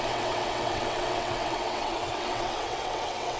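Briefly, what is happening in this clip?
Red Lion 1 hp shallow-well jet pump running with a steady electric motor hum, freshly primed and pumping off a new well.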